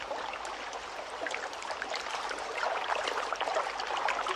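Recorded lakeside water sound: water lapping and trickling at the shore, an even patter of many small splashes.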